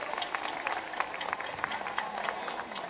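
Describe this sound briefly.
Audience applauding: many hands clapping irregularly at an even level.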